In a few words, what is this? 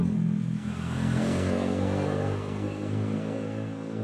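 vehicle engine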